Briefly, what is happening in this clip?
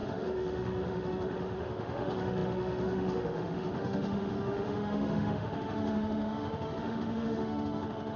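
A small tractor's engine running steadily as it drives along a snowy track, heard from inside its cab.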